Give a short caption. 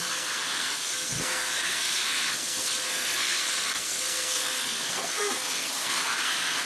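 Electrolux 725 vacuum cleaner running steadily: an even rush of air with a faint steady hum. A few sharp clicks and rattles break through.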